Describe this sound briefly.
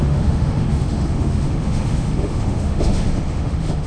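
Caterpillar C13 diesel engine of a NABI 40-SFW transit bus, heard from a rear seat inside the bus, running with a deep, steady rumble.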